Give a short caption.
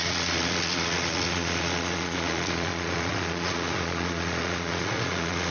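Tractor-driven Hasatsan DP 700 wood chipper running.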